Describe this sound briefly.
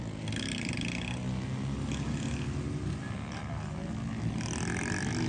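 Small motorcycle engine revving during wheelies, its pitch rising and falling as the throttle is worked.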